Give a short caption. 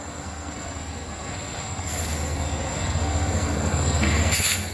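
VIA Rail diesel-hauled passenger train passing close by.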